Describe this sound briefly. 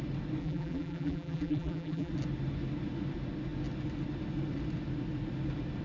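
Steady, unchanging low rumble of a vehicle in motion, with a few faint steady tones above it.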